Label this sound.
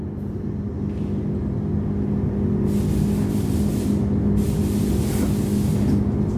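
spray gun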